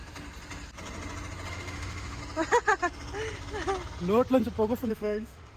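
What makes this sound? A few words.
vehicle engine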